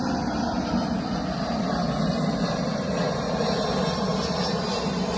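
Steady engine rumble of an aircraft passing overhead.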